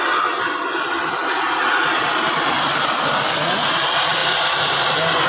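Brazing torch flame hissing steadily as it heats a tube on a fan coil unit's evaporator coil, sealing pinhole leaks.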